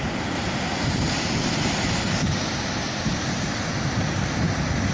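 Wind buffeting the microphone: a steady rushing hiss with irregular low rumbling gusts, the strongest about two and a half seconds in.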